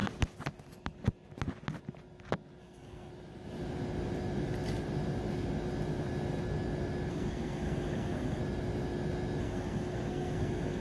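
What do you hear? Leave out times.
Phone microphone being handled.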